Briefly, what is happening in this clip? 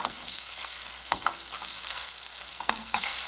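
Egg-coated pink sausage slices sizzling in oil in a non-stick frying pan over low heat.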